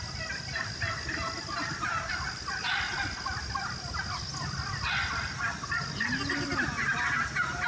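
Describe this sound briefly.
Scattered calls from farm animals, honk-like and bleat-like.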